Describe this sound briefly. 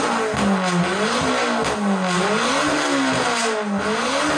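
Engine revving up and down over and over.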